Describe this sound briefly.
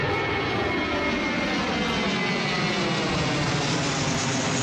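An airplane passing low overhead.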